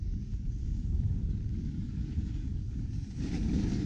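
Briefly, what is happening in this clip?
Wind buffeting an action camera's microphone at speed down a ski slope, a steady heavy rumble.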